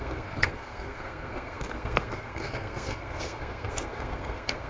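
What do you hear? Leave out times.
Heavy rain falling steadily, with scattered wet clicks and smacks of close-up chewing and of fingers working rice.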